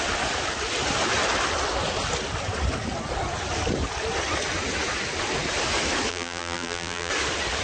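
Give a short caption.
Sea waves washing onto a beach.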